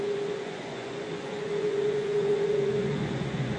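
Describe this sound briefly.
Pickup truck engine idling in an enclosed garage bay.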